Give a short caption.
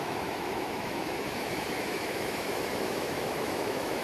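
Sea surf breaking offshore and washing up a flat sandy beach, a steady rushing wash.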